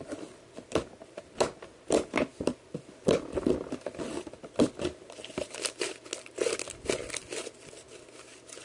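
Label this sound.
slime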